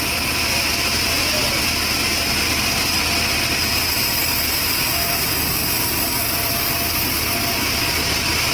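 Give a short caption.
Sawmill bandsaw ripping lengthwise through a thick trembesi (rain tree) timber: a loud, steady mix of the saw's motor and the blade cutting.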